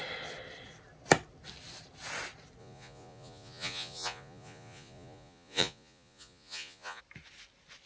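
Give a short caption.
Tarot cards drawn from a deck and laid down one at a time on a cloth-covered table: light rustling and handling, with a few sharp clicks as the cards are snapped over and set down, about four of them louder than the rest.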